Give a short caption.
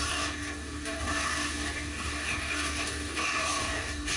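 Stainless steel spoon stirring sugar and water in a stainless steel frying pan: faint, uneven strokes of metal scraping and rubbing on metal.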